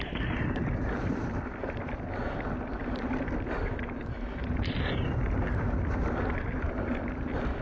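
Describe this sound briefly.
Wind buffeting a helmet camera's microphone over the rumble of mountain bike tyres rolling on a wet gravel trail, with frequent small rattles and knocks from the bike over bumps and a couple of brief high squeals.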